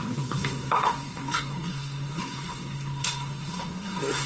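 Plastic spoons scraping and clicking in plastic sundae cups as ice cream is eaten fast, in scattered small clicks, the sharpest about half a second in, over a steady low hum.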